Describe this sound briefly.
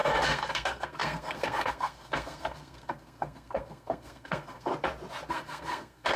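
Paper towel rubbed hard back and forth over a hard plastic game base in quick scrubbing strokes, cleaning off grime.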